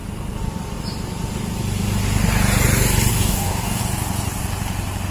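A motorcycle passing by. Its engine gets louder to a peak about halfway through, then fades as it rides away.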